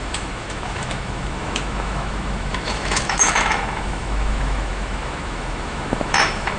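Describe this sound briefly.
Silver jewelry clinking and clattering as pieces are tipped out of a bag onto a table, in three short clatters.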